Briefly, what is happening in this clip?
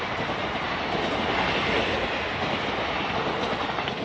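A long rake of Indian Railways ICF passenger coaches rushing past at speed, with wheels clattering over the rail joints and a steady rush of noise.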